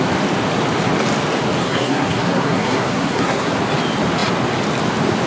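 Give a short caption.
Steady rushing noise, even and unbroken.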